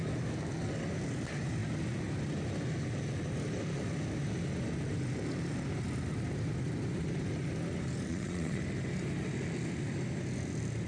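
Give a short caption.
Several speedway motorcycles' 500cc single-cylinder methanol engines running loudly together on their stands during pre-meeting warm-up, a steady, overlapping engine noise.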